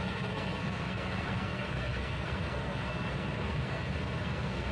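Diesel engine of a Kobelco hydraulic excavator running steadily, a constant low rumble with no distinct knocks.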